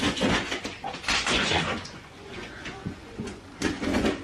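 Scissors cutting into the tape of a cardboard box, with rustling, scraping and irregular knocks as the box is handled. A sharp knock comes near the end.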